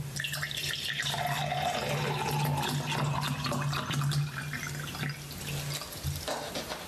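Water poured from a plastic bottle into a glass mug over ice cubes: a continuous splashing, filling stream that stops near the end as the bottle is tipped back.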